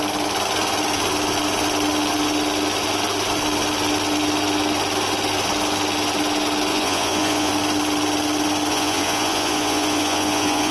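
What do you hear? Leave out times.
Steady hiss with a constant low hum, unchanging throughout.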